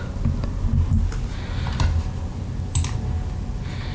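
A few faint computer mouse clicks, about a second apart.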